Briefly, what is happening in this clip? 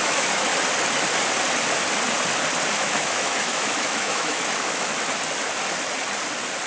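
Shallow rocky stream rushing over and between boulders.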